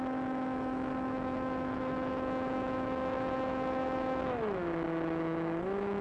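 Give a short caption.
Electric motor and propeller of a Hobbyking AXN Floater Jet model plane in flight, heard from on board as a steady high whine.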